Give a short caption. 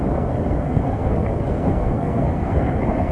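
Mountain bike descending fast on a loose gravel road: a steady rush of wind over the camera's microphone mixed with tyres grinding over gravel and small rattles from the bike on the rough surface.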